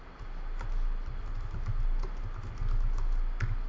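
Typing on a computer keyboard: an irregular run of quick keystrokes deleting and retyping a short text entry, over a low steady hum.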